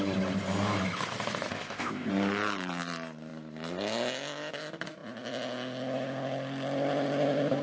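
Peugeot 208 Rally 4's turbocharged three-cylinder engine running hard on a gravel rally stage, with tyre and gravel noise underneath. About three seconds in the revs fall and then climb back up as the car takes a corner.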